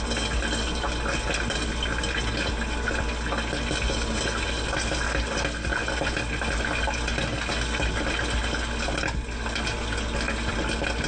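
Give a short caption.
Popcorn popping in the heated kettle of a theater-style popcorn machine, with oil sizzling and a steady low hum from the stirring motor.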